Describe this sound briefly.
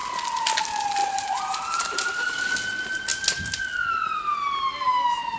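Emergency-vehicle siren on a slow wail, most likely the fire engine called to the car fire arriving: each cycle jumps up quickly, climbs gently.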